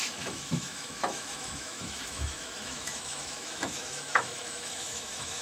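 Traxxas TRX-4 RC crawler's electric motor and geared drivetrain running with a steady whir while it crawls over wooden planks and blocks, on a 3S battery. Its tyres and chassis knock on the wood several times, loudest about four seconds in.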